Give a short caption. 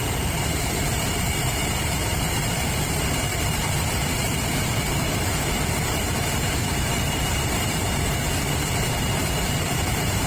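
The English Electric Lightning's two Rolls-Royce Avon turbojets idling on the ground: a steady roar with a thin high whine that does not change.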